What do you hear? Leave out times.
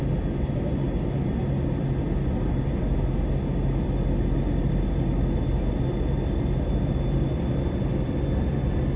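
Jet airliner's engines heard from inside the passenger cabin while climbing after takeoff: a steady low rumble with a few thin whining tones over it.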